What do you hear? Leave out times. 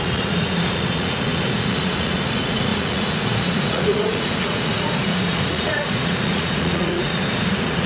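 Eurocopter EC135 air-ambulance helicopter running on its pad with the main rotor turning, a steady turbine whine over the rotor and engine noise.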